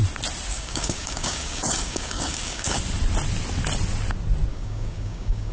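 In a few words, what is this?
footsteps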